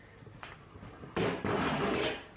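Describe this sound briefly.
Handling noise as a stainless steel stockpot of maple syrup is carried and set on a cast-iron wood cook stove.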